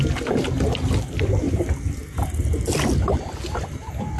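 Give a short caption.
Small boat moving on the water: low wind rumble on the microphone with scattered light knocks and small water sounds against the hull.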